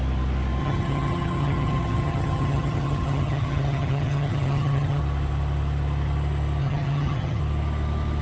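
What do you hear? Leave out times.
Caterpillar C-15 diesel of a loaded Kenworth T800 end-dump truck pulling on the highway, heard from inside the cab.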